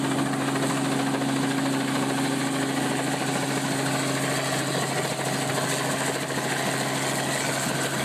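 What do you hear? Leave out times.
Robinson R44 Clipper II helicopter landing: main-rotor chop and the piston engine's steady drone, loud and close, as it hovers in and settles onto the helipad.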